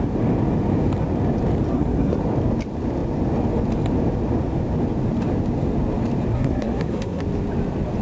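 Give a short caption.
Airbus A320 cabin noise during the landing rollout: a loud, steady low rumble of the engines and the wheels on the runway.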